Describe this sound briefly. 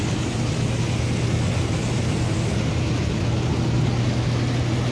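Truck cab interior: the engine running with a steady low drone at cruising speed, over a constant hiss of rain and tyres on the wet road.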